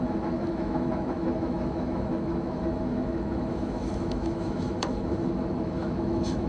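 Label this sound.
freight train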